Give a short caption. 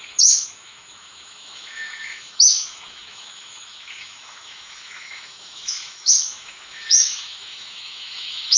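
Birds chirping in the background.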